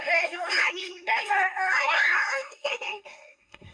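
Children laughing in high voices in a small room, dying away about three and a half seconds in.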